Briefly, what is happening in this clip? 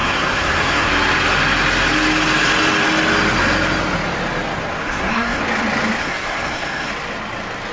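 A motor vehicle passes close by.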